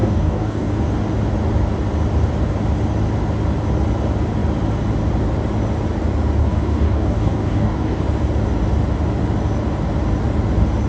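Daikin VRV-X outdoor unit running, its compressor and fan giving a steady low drone and hum.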